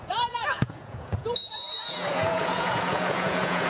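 A beach volleyball rally: a player's short shout, then a sharp smack of the ball struck about a second in. A brief high whistle follows at about a second and a half, and then a steady wash of crowd noise as the point ends.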